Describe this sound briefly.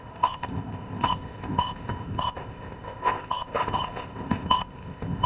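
A checkout barcode scanner beeps again and again as items are passed across it, amid clatter and rustling of packaging.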